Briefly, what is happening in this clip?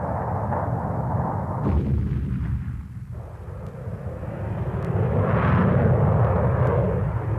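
Fighter jet engines roaring in flight.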